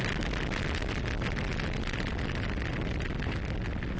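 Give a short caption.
Heavy wind noise buffeting the microphone over the running V-twin engine of a Suzuki V-Strom motorcycle at speed in third gear.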